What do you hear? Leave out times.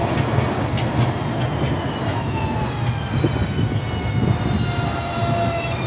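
Alstom Citadis Dualis tram-train running: its electric traction motors whine in several thin tones that slowly fall in pitch over a steady low rumble.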